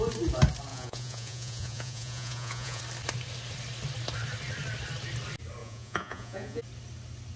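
Balls of food dropped one by one into hot oil in a nonstick wok and sizzling loudly, with metal tongs clicking against the pan. The sizzle cuts off suddenly about two-thirds of the way through, and a few light clicks follow.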